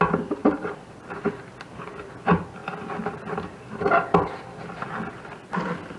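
Old rope gasket being pried and pulled out of the channel of an outdoor wood furnace's metal door: irregular scraping and rubbing with sharp knocks, the loudest about two and a half and four seconds in.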